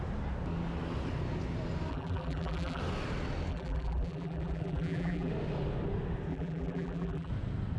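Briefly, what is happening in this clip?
Busy city street traffic: cars and motorcycles passing close by in a steady roadway rumble.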